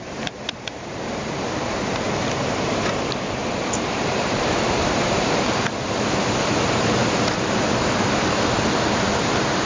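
A steady rushing wash of noise, like surf or a waterfall, with a few sharp clicks about half a second in.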